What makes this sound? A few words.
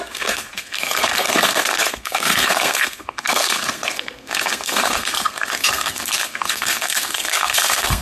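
plastic wrapper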